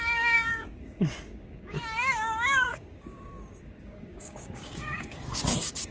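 A street cat meowing loudly: two long meows about two seconds apart, the second wavering up and down in pitch. A few sharp clicks follow near the end.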